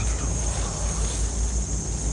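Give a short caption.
Night insects chirring steadily in a high, even drone.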